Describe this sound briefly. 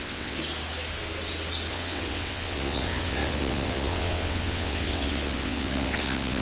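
Woodland outdoor ambience.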